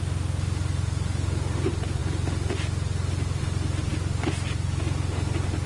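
A steady low rumbling hum with a fast fine pulse, with a few faint scratches of a pen writing on paper.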